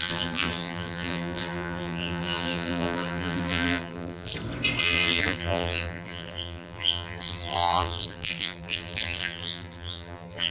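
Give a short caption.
Birds chirping and calling over a quiet open-air background, with scattered sharp clicks and taps.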